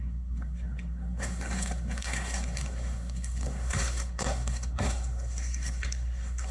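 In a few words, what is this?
plastic bag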